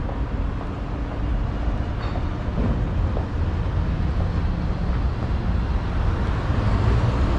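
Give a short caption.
City street ambience: a steady low traffic rumble.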